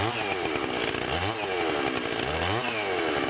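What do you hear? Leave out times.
Stihl two-stroke chainsaw engine running and being revved.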